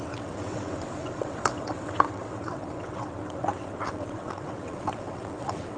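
Close-up eating sounds of people chewing and smacking on sweet-and-sour fried gourami and rice eaten by hand. Short, wet mouth clicks are scattered irregularly over a faint steady hum.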